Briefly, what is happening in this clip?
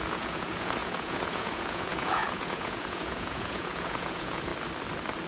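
Steady rain falling on hard surfaces, a continuous hiss with scattered individual drop ticks.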